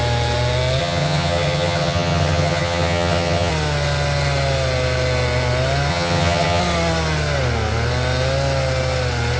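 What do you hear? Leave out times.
Chainsaw cutting through a fallen tree trunk, its engine pitch dipping and recovering over and over as the chain bites into the wood.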